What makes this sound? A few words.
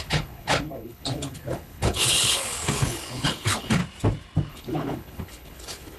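cordless drill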